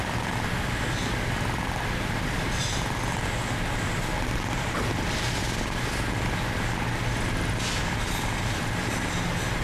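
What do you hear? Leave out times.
Bengal kitten purring steadily, a continuous low rumble, while it is stroked.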